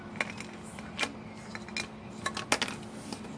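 Scattered light clicks and taps of small plastic toy pieces being handled and set down, a few of them close together near the end, over a faint steady hum.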